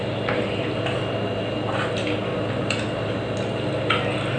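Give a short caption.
Eating by hand: fingers mixing rice with curry on a steel plate, heard as scattered soft clicks and small wet sounds over a steady low hum.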